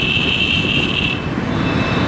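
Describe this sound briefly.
Steady road and traffic noise from vehicles moving along a road.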